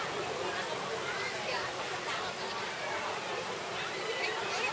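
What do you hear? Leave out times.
Mixed chatter and children's voices from many bathers in a swimming pool, over steady water sloshing and splashing.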